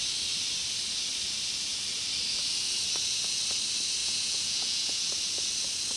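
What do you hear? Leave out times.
Dense chorus of forest insects, a steady high shrill hiss.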